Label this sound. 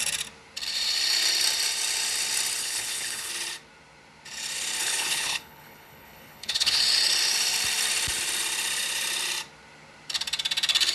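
wood lathe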